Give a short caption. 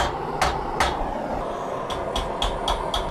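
Steel box section being worked.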